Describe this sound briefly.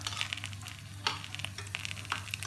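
A patty of instant noodles bound with egg frying in hot oil in a pan.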